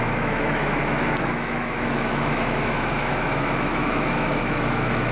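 R179 subway train standing at the platform, its on-board equipment running with a steady hum and whir.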